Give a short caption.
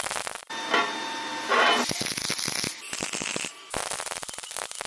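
MIG welding arc crackling as beads are run along the seams of a steel sheet-metal box.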